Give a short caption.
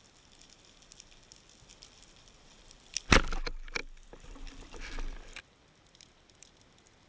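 Speargun shots heard underwater.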